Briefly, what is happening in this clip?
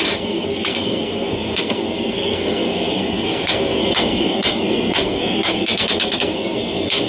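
Hand hammer forging hot leaf-spring steel on a chain-wrapped anvil.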